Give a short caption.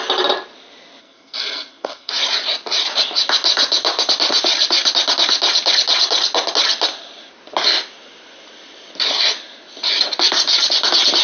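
A metal spoon stirring and scraping quickly inside a stainless steel tumbler, mixing ice cream into root beer, in two long spells of rapid strokes.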